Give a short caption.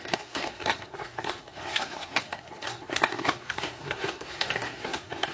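Paper bills and envelopes being handled on a desk: light rustling with many small irregular ticks and taps.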